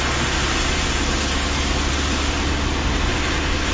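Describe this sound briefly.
Inside a car driving on a wet road: a steady low rumble of engine and road, with the hiss of tyres on wet asphalt over it and a couple of small bumps.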